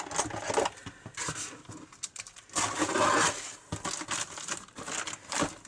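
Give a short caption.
Black plastic mailing bag rustling and crinkling in the hands as it is searched.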